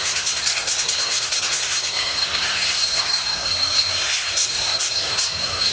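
Steady loud hiss of steam from Union Pacific 844, a 4-8-4 steam locomotive, with a thin high tone held through it and a few sharp clicks about halfway through.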